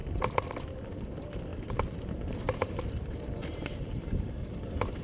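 Mountain bike rolling fast down a dirt forest trail: a steady rumble of tyres and wind on the microphone. Over it come sharp rattling clacks from the bike jolting over bumps, a quick cluster a little under a second in and single ones scattered after.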